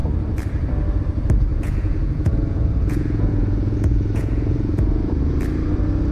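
Motorcycle running on the road, a steady low engine rumble with sharp clicks about twice a second.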